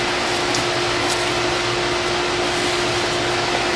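Steady background hiss with a faint, constant low hum and no clear events.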